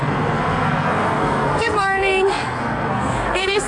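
Steady street traffic noise from passing cars, with a low engine hum in the first half. A woman's voice is heard briefly twice over it.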